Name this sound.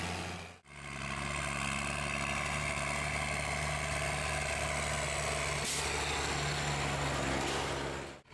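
tractor engine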